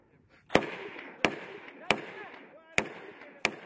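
Five single rifle shots about two-thirds of a second to a second apart, each a sharp crack followed by a decaying echo.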